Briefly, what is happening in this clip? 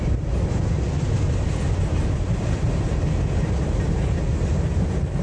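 A mixed freight train's cars (tank cars, covered hoppers, boxcars) rolling past at speed: a loud, steady rumble with the wheels clattering on the rails.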